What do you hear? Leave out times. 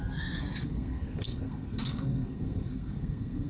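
Outdoor sound of a night thunderstorm picked up by a phone.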